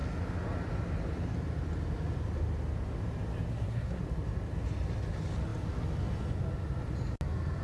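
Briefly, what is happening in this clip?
Car engine idling with a deep, steady exhaust rumble.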